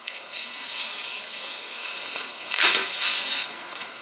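Masking tape being peeled off a painted plastic model deck: a long crinkly tearing hiss, with a sharp click about three seconds in.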